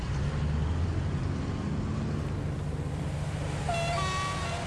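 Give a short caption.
Road-traffic soundscape played over the model layout: a steady low rumble of vehicle engines.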